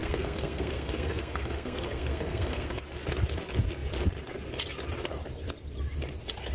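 A metal ladle stirring frogs in broth in a large aluminium wok, with sharp clinks and scrapes against the pan, more of them in the second half, over a steady low rumble.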